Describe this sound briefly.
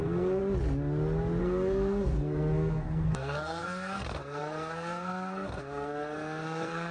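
Mercedes-AMG CLA45's turbocharged 2.0-litre four-cylinder through an Armytrix valved exhaust.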